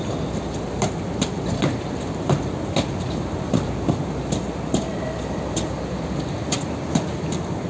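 ЭП2Д electric train standing at a platform, with a faint steady background and irregular sharp ticks and clicks, roughly one or two a second.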